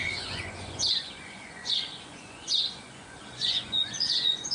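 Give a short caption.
Small garden birds chirping.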